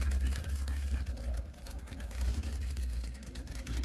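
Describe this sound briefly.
Gasser-style drag car's engine running loud and rough with a deep, pulsing rumble as the car creeps slowly past.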